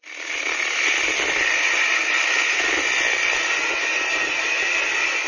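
Angle grinder with its disc cutting into the threaded steel end of a lathe spindle shaft, a steady hissing grind. It comes in within the first second and holds even.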